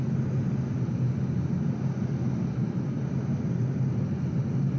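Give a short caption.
Volvo B11RLET double-deck coach on the move, its diesel engine and road noise heard from inside the upper deck as a steady, even drone.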